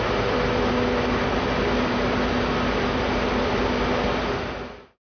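Electric radiator cooling fan, wired as a sucker fan, running at speed and drawing a strong draft: a steady rush of air with a faint motor hum. It fades out about four seconds in and cuts off.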